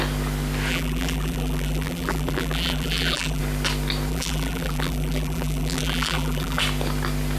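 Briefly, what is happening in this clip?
Bites and chewing of a fried vegetable samosa: crisp crunches of the pastry and wet mouth sounds come at irregular moments, a few of them sharp and loud, over a steady low hum.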